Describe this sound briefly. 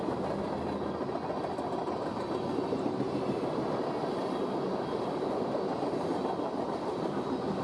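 Cars of a mixed manifest freight train, covered hoppers, a coil car and tank cars, rolling past at speed: a steady, loud rush of steel wheels on the rails that holds without a break.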